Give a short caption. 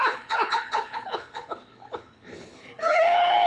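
A person laughing in a run of quick bursts that fall in pitch.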